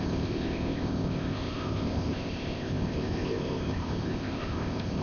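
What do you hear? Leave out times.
Union Pacific coal train's freight cars rolling steadily past a grade crossing, a loud, continuous, mostly low-pitched rolling noise of wheels on rail.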